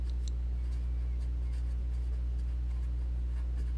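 Sharpie felt-tip marker writing on paper, faint strokes over a steady low hum.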